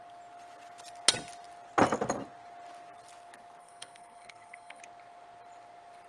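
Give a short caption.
Metal clinking from an adjustable wrench knocking against a red-hot railroad spike and the steel bench vise as the spike is twisted.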